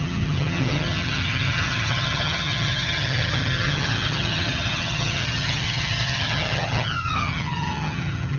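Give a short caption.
Cummins turbo diesel in a dually pickup revving hard under load in deep mud, its pitch rising and falling again and again as the tyres churn, with a few falling whistles.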